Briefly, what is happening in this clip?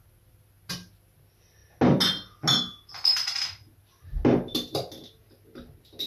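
Empty glass beer bottles clinking and knocking against one another as they are picked up, handled and set down: a series of irregular sharp clinks, some with a short glassy ring, bunched in quick pairs.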